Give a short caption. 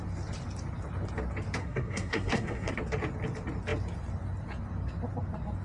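Backyard hens clucking: scattered single clucks.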